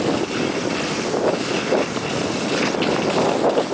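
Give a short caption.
Wind rushing over the camera microphone of a moving skier, with skis hissing and scraping over soft spring snow.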